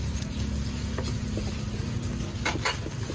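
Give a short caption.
Kitchen clatter: a few sharp clinks and knocks of utensils.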